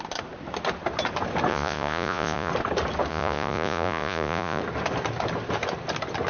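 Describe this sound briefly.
Dubbed-in street ambience of horse-drawn carriages: hooves clip-clopping and wheels clattering on pavement, a dense irregular clatter of many clicks over a low rumble.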